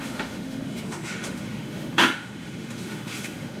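A kitchen dishwasher being opened: a few light knocks and one sharp clunk about two seconds in, over a low steady hum.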